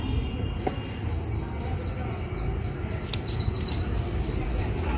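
Outdoor background noise, mostly a steady low rumble, with faint bird chirps in the first moment and a couple of light clicks a little after three seconds in.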